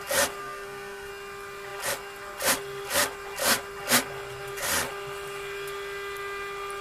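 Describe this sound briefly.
Industrial lockstitch sewing machine stitching corduroy cap panels in short bursts.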